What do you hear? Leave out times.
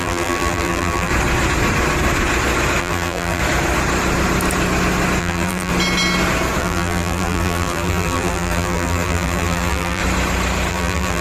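Powertrac Euro 55 tractor's diesel engine running steadily as the tractor is driven slowly through shallow water.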